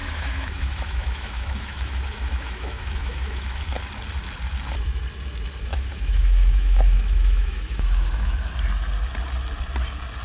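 Pot of curried chicken sizzling over a hot open fire, a steady hiss, with a low rumble of wind on the microphone that grows loudest about five and a half to seven and a half seconds in. A few light knife taps on a cutting board as an onion is chopped.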